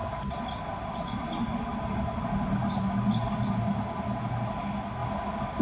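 A bird's high-pitched chirping trill: quick notes strung together in several runs for about four seconds, over a faint steady hum. A soft knock comes near the end.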